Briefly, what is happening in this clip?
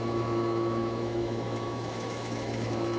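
1986 Kirby Heritage II upright vacuum running steadily: an even motor hum with a fixed whine over it, and scattered short crackles as the crunchy debris on the rug is picked up.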